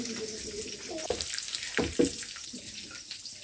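Water running or splashing, with a few knocks of handled objects, typical of washing up.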